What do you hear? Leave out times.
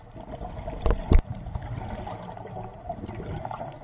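Underwater bubbling and gurgling of a scuba diver's exhaled air from the regulator, muffled through the action camera's waterproof housing.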